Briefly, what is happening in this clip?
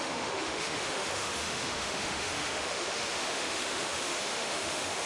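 Freight cars of a mixed manifest train rolling past close by: the steady, loud noise of steel wheels running on the rails.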